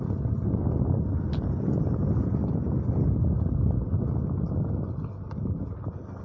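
Motorcycle running at low speed over a rough, bumpy gravel lane, its engine mixed with wind on the microphone and a few light knocks from the road. It gets quieter after about five seconds.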